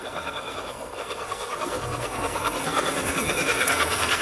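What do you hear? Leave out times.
O gauge model train of teak coaches running on garden-layout track, its wheels rumbling and clicking over the rail joints.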